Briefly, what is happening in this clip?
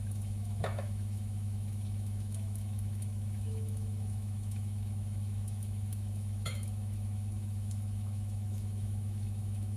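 Dumplings frying in shallow oil in a nonstick pan, a steady sizzle over a low hum, as wooden chopsticks turn them. There are a few sharp clicks of the chopsticks against the pan.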